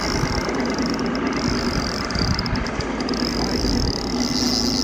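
Boat's outboard motor idling: a steady low hum with a hiss over it.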